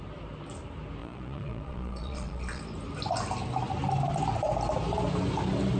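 Carbonated cola poured from a can into a glass, starting about halfway through and running on steadily.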